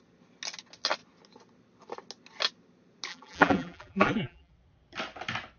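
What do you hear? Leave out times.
Clicks and clatter of lengths of insulated copper wire and hand tools (wire cutters, pliers) being handled on a wooden workbench.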